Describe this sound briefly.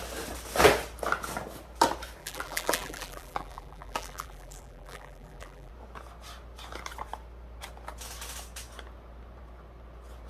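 Plastic packaging crinkling and rustling, with small clicks and knocks as nail-supply packets, boxes and bottles are handled and set down.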